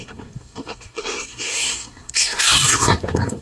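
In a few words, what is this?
piglet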